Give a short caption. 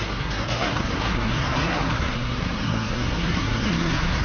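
Spoons and forks clinking against plates and bowls during a meal, in scattered clicks over a steady low background hum.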